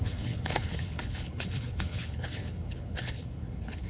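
Magic: The Gathering cards being flicked through by hand, each card slid off the front of the stack to the back: a string of irregular soft snaps and swishes, roughly two or three a second.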